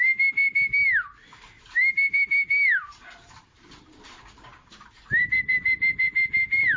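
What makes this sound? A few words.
whistle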